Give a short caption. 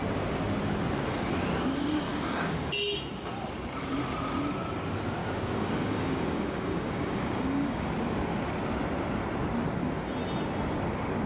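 Steady city street traffic noise from passing cars and buses, with some voices of passers-by mixed in.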